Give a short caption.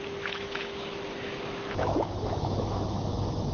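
A hooked common carp thrashing in shallow water at the angler's feet as it is landed by hand, with several sharp splashes over a steady watery hiss.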